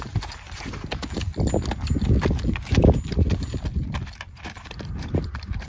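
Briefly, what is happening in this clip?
Hoofbeats of an Arabian mare trotting and turning on a sandy dirt arena: a run of dull, uneven thuds.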